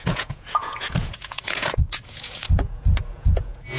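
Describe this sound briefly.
A string of short food-preparation sounds.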